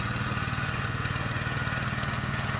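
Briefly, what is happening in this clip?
Two-wheel walking tractor's single-cylinder diesel engine running steadily as it pulls a loaded rice trailer through deep mud.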